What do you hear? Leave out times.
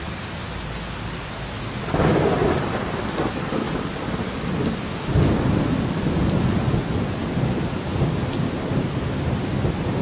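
Steady heavy rain with rolls of thunder.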